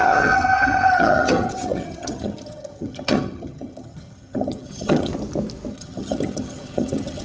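A squeal lasting about two seconds and dropping slightly in pitch, then a few sharp knocks and some scraping of a wooden spoon against a cooking pot as cooked pork pieces are lifted out of the broth.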